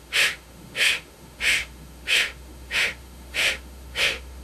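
A person's short, sharp breaths in a steady rhythm, about eight of them, roughly one every two-thirds of a second. Each breath goes with one repetition of a cheek push-up, a face yoga exercise that lifts the cheeks.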